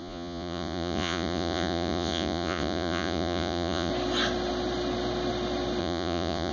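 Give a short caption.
A pitbull and a basset hound play-fighting on a bed.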